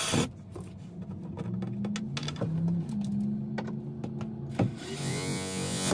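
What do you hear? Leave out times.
Cordless drill backing screws out of a wooden access panel.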